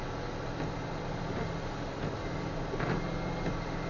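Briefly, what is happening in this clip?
Heavy truck's diesel engine held in third gear on a steep downhill under a full load, running at a steady pitch, heard from inside the cab.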